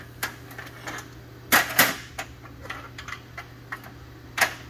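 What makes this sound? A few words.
metal clanking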